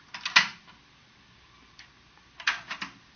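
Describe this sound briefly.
Plastic clicks and clacks of a cassette being loaded into a Harman Kardon CD 191 cassette deck, ending in the loudest snap as the cassette door shuts.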